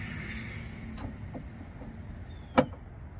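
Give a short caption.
Phillips screwdriver turned by hand, driving screws into a plastic piece on a car's bare inner door frame. Scattered sharp clicks and knocks of the tool on metal and plastic.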